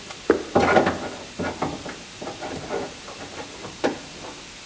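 Light, scattered clicks and knocks of a car door lock actuator and its cables being handled and fitted by hand inside a door's inner panel, with one sharper click about four seconds in.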